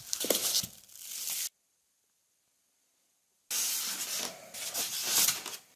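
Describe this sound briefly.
Packaging being handled: plastic wrap rustling and crinkling and a polystyrene foam insert rubbing against the cardboard box.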